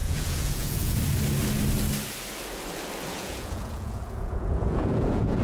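A rushing, wind-like noise swells over about two seconds over a low hum, and both cut off suddenly. A second rush then builds near the end.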